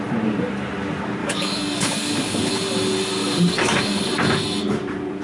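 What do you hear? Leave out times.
City bus standing with its engine idling, overlaid by several sharp clicks and short hisses.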